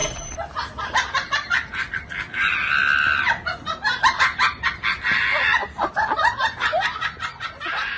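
A person laughing in rapid, high-pitched bursts that come and go, starting right after a sharp click.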